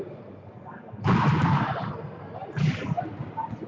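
A volleyball struck hard about a second in, with the echo of the gym hall trailing after it, and a second hit near three seconds. Players' voices can be heard underneath.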